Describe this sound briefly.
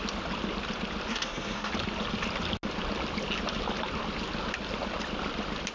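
A dense crowd of catfish thrashing and splashing at a pond's surface as they fight over fish feed.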